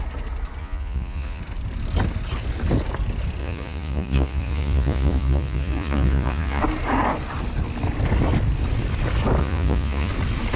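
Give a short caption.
Mountain bike descending a dirt trail at speed: wind buffeting the camera microphone, with the rattle and clatter of the bike and tyres over bumps.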